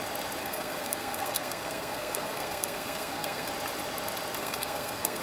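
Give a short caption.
Underwater ambience recorded through a camera submerged on a coral reef.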